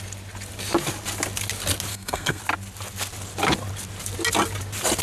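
Irregular rustling, scraping and clinking of gloved hands pulling dead leaves, twigs and rusty debris out of a scrapped car's engine bay, with a couple of sharper knocks against metal.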